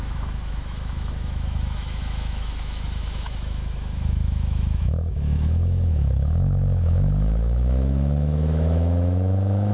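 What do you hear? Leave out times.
Fiat 500 Abarth's turbocharged 1.4-litre four-cylinder, heard from inside the cabin through a catless downpipe and twin-muffler cat-back exhaust. It rumbles low while the car rolls slowly.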